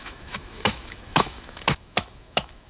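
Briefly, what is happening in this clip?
Hatchet chopping a point onto a thin wooden stake braced against a stump.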